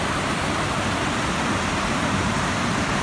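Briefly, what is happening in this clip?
Water pouring from a stone statue's mouth spout and splashing into a small pool, a steady hiss.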